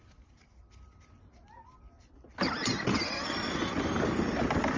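A child's battery-powered ride-on toy truck starting up about two seconds in: a sudden, steady, noisy whir from its electric drive, with its plastic wheels rolling over grass.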